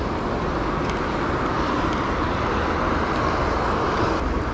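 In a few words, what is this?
street ambience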